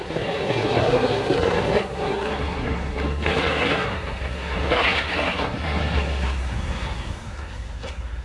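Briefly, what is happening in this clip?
Pickup truck's engine running under load while it pushes snow with a front-mounted plow.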